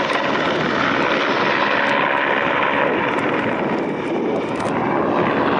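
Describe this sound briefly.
Eurocopter AS350-family (Squirrel) helicopter flying low nearby: steady rotor and turbine noise with a whine of several held tones.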